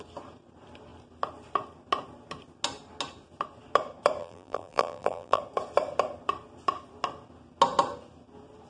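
A plastic spoon stirring macaroni and crumbled sausage in a pot, knocking against the pot's side and rim in a run of short ringing taps, about two or three a second, starting about one and a half seconds in. The loudest knock comes near the end.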